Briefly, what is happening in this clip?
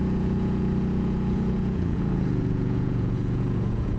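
Yamaha V Star 1300 V-twin motorcycle engine running under way along a country road, its note rising and falling several times as the throttle and gears change.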